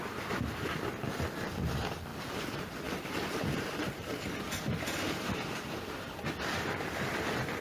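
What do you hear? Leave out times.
Tissue paper rustling and crinkling as it is unwrapped by hand.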